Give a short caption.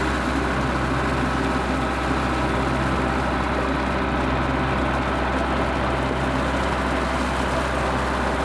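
Kubota MX5400 tractor's diesel engine running steadily while it drives and works its front loader.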